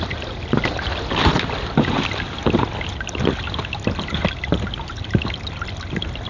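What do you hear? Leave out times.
A small forest stream faintly trickling over rocks, with scattered footsteps on leaf litter and stones.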